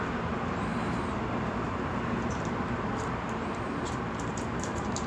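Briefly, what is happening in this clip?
Metal swivel snap hook on a retractable tool tether lanyard clinking as it is handled.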